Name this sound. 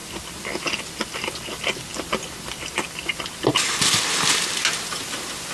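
clicks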